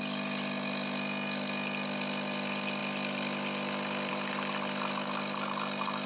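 Jura E8 bean-to-cup coffee machine brewing, its pump giving a steady hum as coffee runs from the spout into a mug.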